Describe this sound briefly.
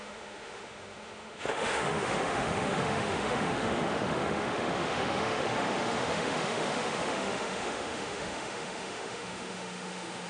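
Ocean surf on a sandy beach.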